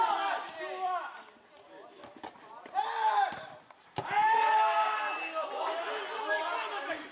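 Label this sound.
football match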